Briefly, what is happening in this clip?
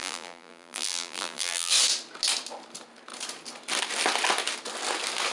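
Plastic bubble wrap crinkling and rustling in uneven bursts as it is folded around a car part.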